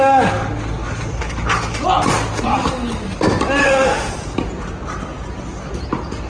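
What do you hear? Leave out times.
A tennis rally.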